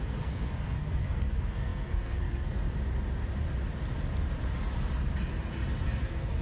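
Steady road noise inside a moving car: a low rumble from engine and road, with tyres hissing on the wet road surface.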